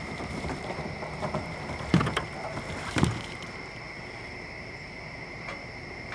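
Knocks and thuds of someone moving about inside a wooden boat's cabin, louder twice in the first half, then a few faint clicks, over a faint steady high tone.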